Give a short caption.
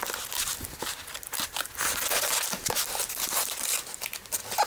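A large knife cutting through the packing tape and cardboard of a parcel, in a run of irregular scrapes and clicks.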